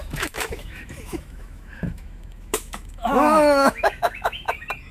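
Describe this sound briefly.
Irregular sharp clicks and knocks.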